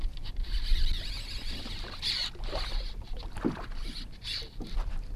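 A kayak on shallow water: irregular splashing and small knocks against the hull, over a steady low rumble and a hiss that swells and fades.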